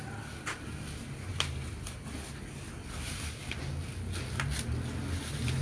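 Scattered sharp clicks and ticks, with one louder click near the end, over a low steady rumble.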